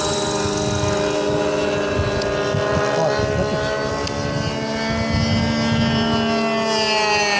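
A 70mm 10-blade electric ducted fan on an RC delta wing in flight, giving a steady high-pitched whine. In the last couple of seconds it grows louder and drops in pitch.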